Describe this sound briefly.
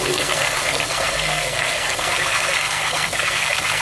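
Small homemade propeller drive, a 3 V DC motor turning a propeller through gears, spinning in a basin of water: a steady motor hum and whine under churning, splashing water.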